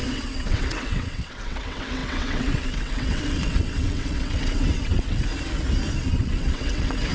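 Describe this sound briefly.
Continuous riding noise from a bike on a trail: wind buffeting the microphone and tyres rumbling over rough ground, with frequent short knocks from bumps and a faint steady whine that comes and goes.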